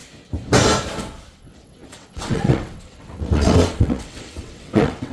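A heavy cardboard box holding a concrete mixer being rocked from corner to corner and set down: several irregular scrapes and bumps of cardboard on the floor.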